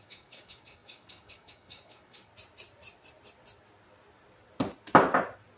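Small glass seasoning shaker being shaken over chicken breasts, a quick even rattle of about five shakes a second that fades out after about four seconds. Near the end come a few short, louder knocks and rustles.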